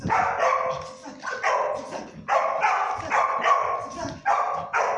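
Shepherd puppies barking excitedly, about ten short barks in quick runs of two or three.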